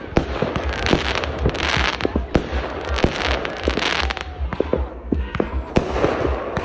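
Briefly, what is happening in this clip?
Aerial fireworks going off.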